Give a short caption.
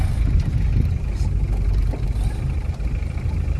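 Vehicle engine and tyre rumble heard from inside the cabin while driving over rough, dry ground.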